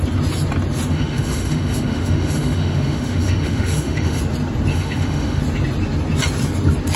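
Steady low background hum, with a single sharp click about six and a half seconds in.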